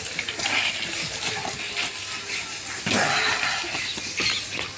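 Small spade scraping and scooping dry, lumpy clay soil into a metal pan, with scattered scrapes and clicks. There is one louder knock a little after two and a half seconds in.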